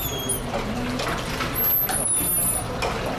Osaka, Nanba district, Hozenji Yokocho Alley - manual water pump
visitors of the nearby shrine pumping water from a manual water pump into buckets in order to splash a statue of a saint.
泉北郡 (Senboku District), 近畿 (Kinki Region), 日本 (Japan), 31 March 2013, 14:00